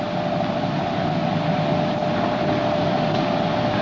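Steady hiss with a constant mid-pitched hum, switching on abruptly at the start: background noise of an old film sound track.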